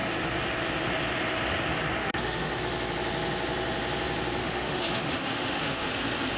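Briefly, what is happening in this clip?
Diesel engine of a ready-mix concrete mixer truck running steadily, a loud even drone with a low hum.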